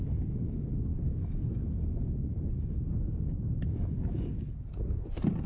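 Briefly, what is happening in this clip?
Wind buffeting the microphone as a steady low rumble.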